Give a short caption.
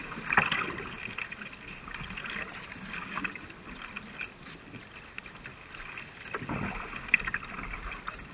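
Racing canoe paddles stroking through the water, with steady splashing and water hiss along the hull, picked up by a camera on the deck close to the water.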